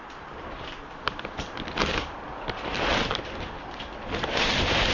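Heavy rain falling on a plastic tarpaulin cover overhead, with many sharp drop ticks on the sheet; the hiss swells louder about three seconds in and again near the end.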